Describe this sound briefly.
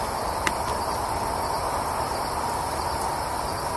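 A steady chorus of night insects, a constant even drone with no change in level.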